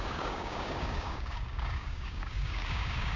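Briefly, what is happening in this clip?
Skiing downhill.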